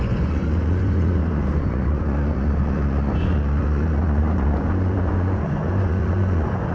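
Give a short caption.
Motorcycle engine running under way, its pitch stepping up and down with throttle and gear changes, over a steady rush of wind and road noise.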